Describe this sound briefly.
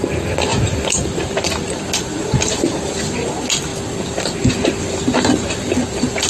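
Close-up chewing and eating sounds of a person eating gobhi paratha (cauliflower-stuffed flatbread).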